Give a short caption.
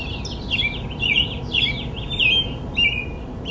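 A songbird calling.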